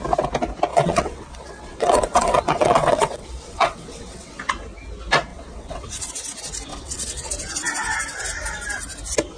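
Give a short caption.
Rubbing and scraping strokes on motorcycle engine parts, repeated in a long run.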